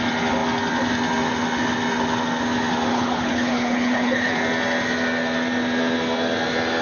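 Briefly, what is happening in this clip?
Old heavy stationary diesel engine running steadily, its large flywheel driving belts and a line shaft that power a flour-mill grinder.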